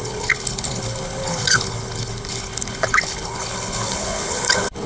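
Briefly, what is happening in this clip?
Metal fork and spoon clinking against a bowl and stirring through saucy food: a scatter of light, sharp clinks and soft wet sounds.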